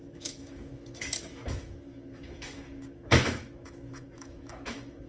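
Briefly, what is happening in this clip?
Scattered small clicks and knocks of a screwdriver, ring screws and scope-ring parts being handled while rings are fitted to a rifle scope.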